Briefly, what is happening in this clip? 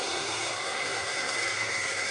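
Milwaukee M18 Fuel 14-inch cordless abrasive chop saw finishing its spin-up with a rising whine.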